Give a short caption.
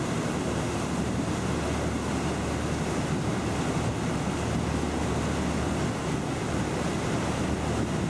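River cruise boat under way: a steady engine drone mixed with water rushing in the churning wake and wind buffeting the microphone.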